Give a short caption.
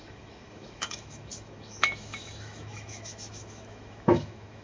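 Metal tools and parts clinking on an amplifier repair bench: about five sharp clicks.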